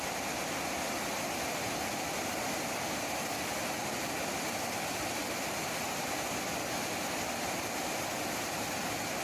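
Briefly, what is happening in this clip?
Water pouring through the open spillway gates of the Gangrel Dam and crashing into the river below: a loud, steady rushing with no change.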